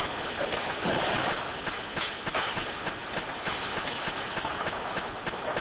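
Ice hockey in play: a steady scraping of skate blades on the ice, broken by many sharp clacks of sticks and puck, with a louder scrape about half a second in.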